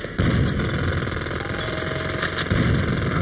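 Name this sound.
construction machinery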